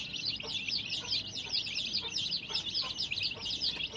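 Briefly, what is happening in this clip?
A brood of baby chicks peeping continuously, many high chirps overlapping at once.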